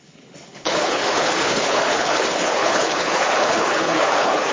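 Gauge 1 model Virgin Pendolino passing close, a loud steady rumble of its wheels running on the track. It starts abruptly about a second in.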